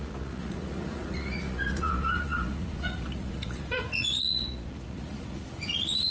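Capuchin monkey calling in short, high-pitched chirps and peeps, several of them rising sharply in pitch, the clearest about three and a half seconds in and again near the end.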